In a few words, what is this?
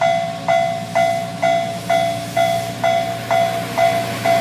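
level crossing bell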